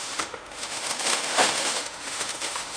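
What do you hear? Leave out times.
Clear plastic bag and white packing wrap crinkling and rustling as hands unwrap a part, with many small crackles.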